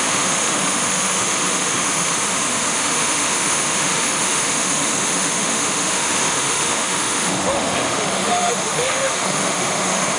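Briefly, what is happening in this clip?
Crane truck's engine running steadily, as a continuous even noise, with faint voices now and then.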